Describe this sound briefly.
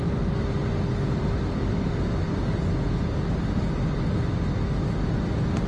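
Steady cabin noise inside an Airbus A319 on descent: engine and airflow noise, heavy in the low end, with no breaks.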